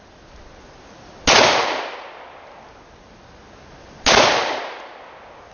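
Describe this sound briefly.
Walther PPQ 9 mm pistol fired without a suppressor.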